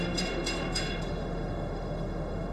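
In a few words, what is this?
crossing bell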